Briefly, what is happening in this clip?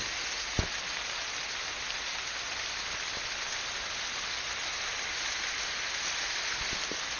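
Steady rain falling on tree leaves and open ground, a heavy, even hiss.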